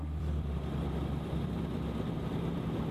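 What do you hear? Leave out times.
Porsche 918 Spyder's V8 engine idling steadily.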